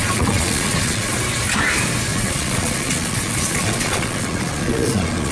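Canned tomatoes poured from the can into a cooking pot: a soft wet pouring, with a few light clicks and knocks of the can, the strongest about one and a half seconds in.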